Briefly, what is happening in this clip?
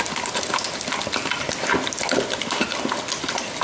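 A dog licking peanut butter off a metal spoon: a rapid, irregular run of wet licks and sharp lip smacks.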